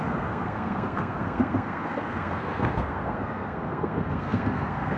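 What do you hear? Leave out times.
Road traffic on a highway, with cars passing by one after another.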